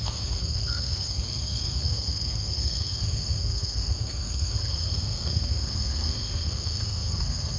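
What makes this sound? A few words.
insects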